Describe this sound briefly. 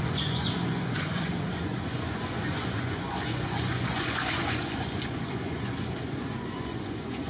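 Outdoor ambience.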